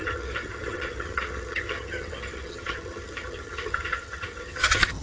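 Fairchild J44 turbojet running at a steady speed, heard through its test-stand frame from a camera in a waterproof case: a muffled low rumble with a few steady tones and irregular ticking and rattling from the frame. About four and a half seconds in there is a short louder burst, after which the sound drops lower.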